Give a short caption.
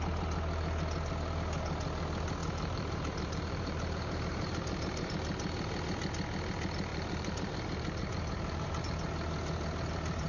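2007 Peterbilt 335 dump truck's diesel engine idling steadily.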